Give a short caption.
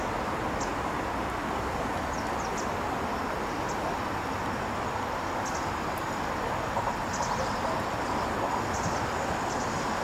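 Steady outdoor background hum with scattered short, high chirps or ticks.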